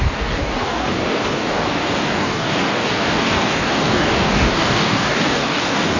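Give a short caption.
Loud, steady roar of whitewater rushing through a steep boulder rapid, close to the microphone.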